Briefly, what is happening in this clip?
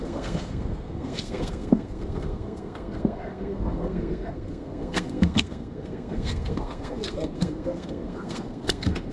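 Outdoor wind rumbling on the microphone.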